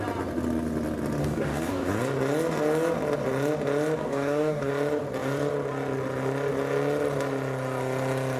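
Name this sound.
car engine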